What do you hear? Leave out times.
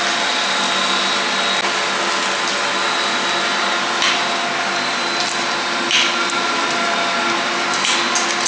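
Steady machine hum, with scattered metallic clinks and knocks of kebab skewers and dishes on a marble counter.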